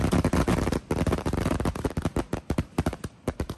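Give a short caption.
Consumer aerial fireworks (500 gram cakes and canister shells) going off in a finale barrage: a rapid, near-continuous volley of sharp bangs from shells bursting overhead.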